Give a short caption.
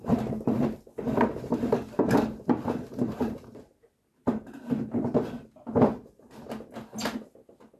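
Woodworking handling sounds: irregular scraping and knocking of work on wood, in short spells with brief gaps.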